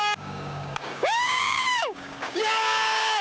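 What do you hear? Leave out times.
A racing driver screaming in celebration over his team radio.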